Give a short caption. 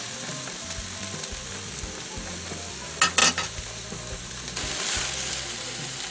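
Chicken and vegetable skewers sizzling steadily on a barbecue grill, with a few sharp clicks of metal tongs against the skewers and grate as they are turned.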